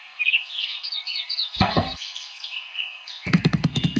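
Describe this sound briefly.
Birds chirping with short, high, falling calls over a steady outdoor hiss.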